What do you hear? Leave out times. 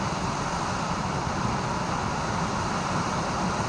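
Ground fountain firework spraying sparks with a steady hiss.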